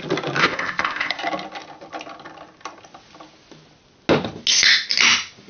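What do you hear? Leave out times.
A drink being poured into a glass: a few sharp glass clinks and knocks from the bottle and glass, with two short stretches of liquid pouring.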